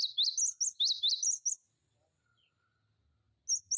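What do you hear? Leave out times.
Cinereous tit singing.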